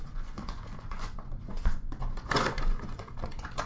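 Handling and opening a cardboard retail box of trading card packs: a thump at the start and another near two seconds, a rustle of packaging about two and a half seconds in, and small clicks and taps of cardboard and packs throughout.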